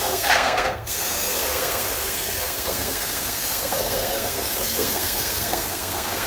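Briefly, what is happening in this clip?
Compressed-air spray gun spraying paint onto a steel motorcycle seat base.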